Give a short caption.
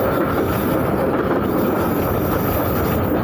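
A passenger train in motion, running with a loud, steady rumble.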